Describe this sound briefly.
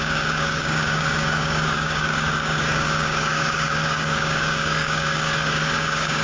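Grumman F8F Bearcat's Pratt & Whitney R-2800 eighteen-cylinder radial engine running at high power through lift-off and the climb. It is heard from inside the cockpit as a steady, loud drone mixed with a rushing of air.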